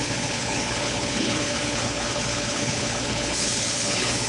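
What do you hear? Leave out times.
Automatic rotary card press laminator running.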